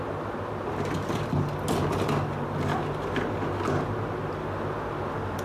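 Small plastic toy pieces being handled: a few light clicks and taps, the sharpest about one and a half and three and a half seconds in, over a steady low hum.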